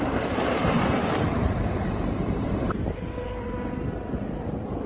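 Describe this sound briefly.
Off-road rally pickup trucks running hard through sand, engine and tyre noise mixed with wind buffeting the microphone.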